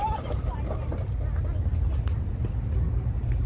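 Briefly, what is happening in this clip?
Children's voices and calls.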